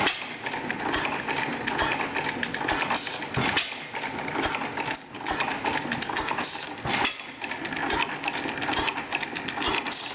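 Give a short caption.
5 HP Springfield hit-and-miss gas engine running under its governor.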